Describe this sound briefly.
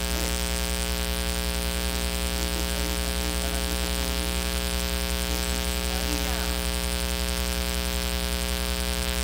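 Steady electrical mains hum with a buzz, unchanging throughout.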